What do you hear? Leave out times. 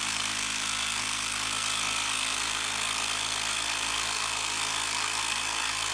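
Hilti 12-volt brushed quarter-inch hex impact driver hammering continuously under load as it drives a long TimberLOK screw into a log, at an even, unbroken level throughout.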